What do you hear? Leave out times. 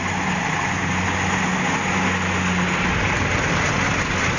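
Rice combine harvester running steadily as it cuts, a continuous engine drone with a low hum and a rushing noise from the cutting and threshing.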